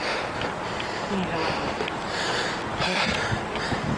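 Heavy breathing of someone out of breath from climbing a steep hill: repeated breaths, with one loud, sharp intake or sniff about three seconds in.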